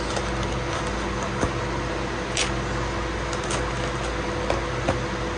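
A few faint clicks and taps as slim black pillar pieces are pressed out of a laser-cut model-kit parts sheet and handled, over a steady low room hum.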